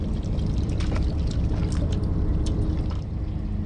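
Fishing boat's engine running steadily, with water sloshing and trickling around the hull and a few small scattered clicks.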